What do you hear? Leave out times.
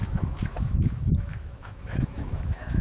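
A man talking to the camera, his speech overlaid by a choppy low rumble of wind buffeting the microphone.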